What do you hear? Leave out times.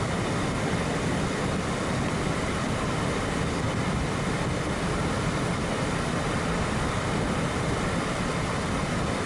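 Freight train of covered hopper cars rolling past on the rails, a steady, unbroken rumble.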